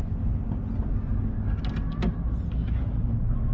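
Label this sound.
car engine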